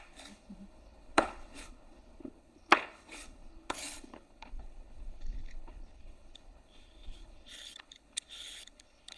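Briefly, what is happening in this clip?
A vegetable peeler scraping the skin off a raw carrot in a run of quick, evenly spaced strokes, after a series of sharp knocks as vegetables are handled on a wooden table.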